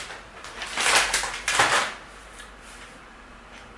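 Crinkling of a foil snack bag being handled, in a short burst of rustles about a second in, then quiet room tone.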